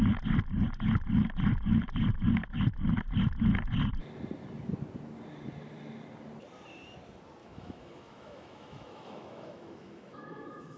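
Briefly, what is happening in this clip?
Bow drill in use: a wooden spindle spun back and forth by a bow in a wooden fire board, each stroke making a loud friction sound.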